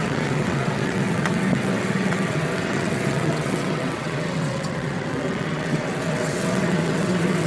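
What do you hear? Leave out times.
Toyota 4Runner engine heard from inside the cabin while crawling a dirt off-road trail, its pitch rising and falling with the throttle.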